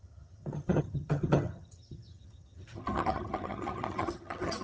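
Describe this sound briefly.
Pine boards clunking down onto a wooden workbench a few times.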